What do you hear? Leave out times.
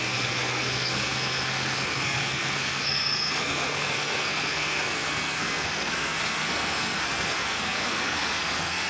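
Road vehicle driving at a steady cruise, heard from a camera mounted on it: a steady engine drone under a loud rush of wind and tyre noise.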